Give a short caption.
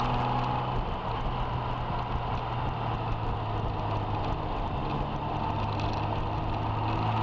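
Touring motorcycle engine running under way.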